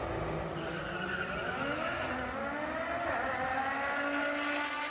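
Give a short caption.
Two cars launching down a drag strip, their engines revving hard with pitch rising through the run.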